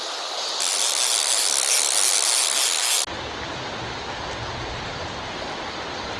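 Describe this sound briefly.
Shallow river water running steadily, with sloshing from handling a cherry salmon in a landing net.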